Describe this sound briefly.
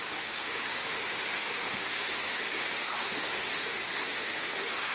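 Thousands of magur catfish thrashing and splashing in a crowded shallow tank while a plastic crate is pushed through them. The sound is a steady hissing wash of water with occasional sharper splashes.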